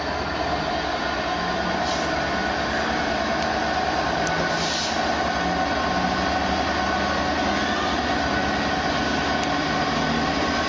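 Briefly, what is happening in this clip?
A Freightliner Class 66 diesel locomotive with a two-stroke V12 engine, approaching slowly at the head of a container train. Its running grows steadily louder, with a high whine that rises slowly in pitch.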